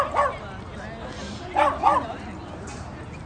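A small dog barking: two pairs of quick, high yips, the second pair about a second and a half after the first.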